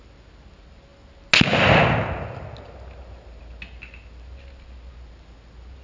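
A single .243 rifle shot heard from about 75 yards downrange: a sharp crack, then a rolling echo that dies away over about a second and a half.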